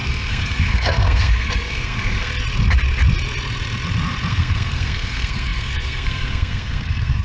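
Sport motorcycle engine running as the bike rides off, with a steady hiss of wind on the on-bike microphone. Two sharp knocks, one at the very start and one about two and a half seconds in, are the loudest moments.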